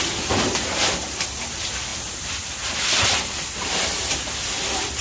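Fabric and mesh of a USMC pop-up bed net rustling as it is handled and spread over a cot, with a sharper, louder rustle about two and a half seconds in.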